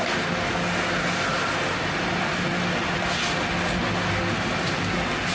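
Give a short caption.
Low steady hum with about five brief soft knocks and clicks spread through, handling noise as the camera and hand move over the bicycle frame.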